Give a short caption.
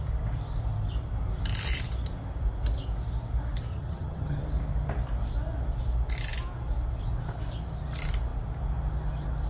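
Hand ratchet clicking in short runs, with light metal tool clinks, as the air-cleaner mounting bolts are run in. A steady low hum lies underneath.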